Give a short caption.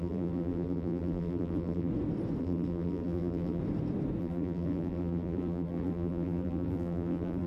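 Steady engine and airflow noise inside the cabin of a Boeing 737-500 with CFM56-3 turbofans, heard during the descent.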